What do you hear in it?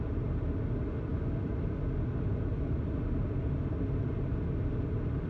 Sound effects > Objects / House appliances
Air Return Vent (loop)
Recorded an air return vent with my MKH 60 shotgun mic into a Zoom F3. Got up as close to it as I could. Minimally EQ'd and processed, and made to loop seamlessly.
blowing, shotgun, mkh-60, home, cool, vent, f3, warm, conditioning, blow, air-conditioning, hum, house, cold, ac, air, fan, hvac, wind, loop, zoom, furnace, mkh